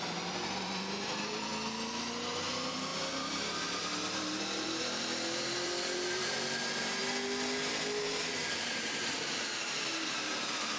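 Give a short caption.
HSV GTS's naturally aspirated V8 making a wide-open-throttle power run in fourth gear on a chassis dyno.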